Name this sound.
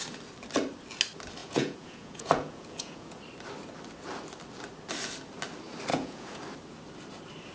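hand saw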